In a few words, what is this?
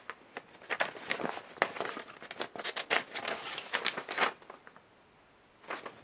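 paper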